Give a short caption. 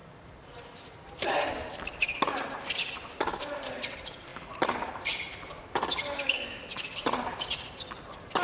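Tennis rally sounds on a hard court: rackets striking the ball, the ball bouncing, and the players' shoes and efforts, with a quick run of sharp hits.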